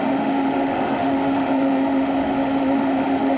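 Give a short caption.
Glassworking torch flame burning steadily, a constant rushing noise with a strong steady low hum running under it and no change.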